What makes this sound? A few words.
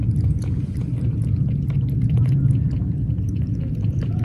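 cat drinking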